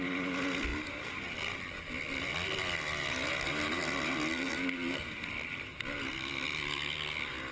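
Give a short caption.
Motocross bike engine at racing speed, revving hard and backing off over and over, its pitch climbing and falling as the rider works the throttle and gears, with a few sharp knocks along the way.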